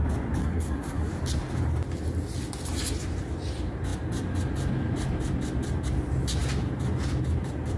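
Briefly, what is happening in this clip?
Bristle brush scrubbing and dabbing over the carved moulding of a gilded wooden picture frame: a quiet, scratchy rubbing broken by many small ticks.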